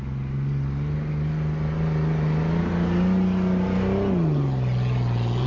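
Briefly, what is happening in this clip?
Lifted Jeep Cherokee XJ's engine revving under load on a snowy trail climb, with its tyres spinning in snow.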